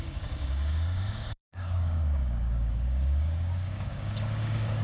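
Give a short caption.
Shantui crawler bulldozer's diesel engine running steadily, with light clicking throughout.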